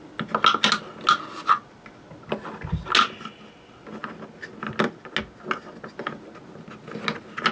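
Small wooden puzzle blocks clicking and knocking against one another and the walls of a wooden box as they are slid and pressed into place. The taps come irregularly, with one louder knock about three seconds in.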